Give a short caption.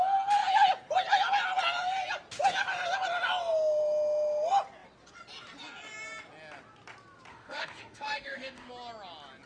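A person's high-pitched mock crying.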